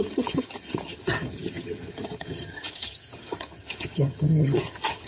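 Crickets chirping in a steady, fast, evenly pulsing high trill, with a few sharp taps and clicks over it.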